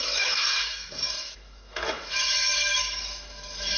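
A metal spoon scraping around a stainless steel frying pan, stirring toasting whole black peppercorns. About two seconds in, a knock sets the pan ringing for a couple of seconds.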